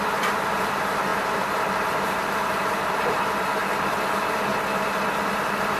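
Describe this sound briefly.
Boat engine running steadily, heard from inside the wheelhouse, with a few sharp clicks.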